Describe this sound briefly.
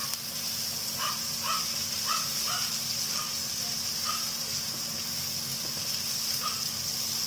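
Sliced green chilies, onion and garlic sizzling in oil in a nonstick wok, with frequent light scrapes and taps of a plastic spatula against the pan over a steady low hum.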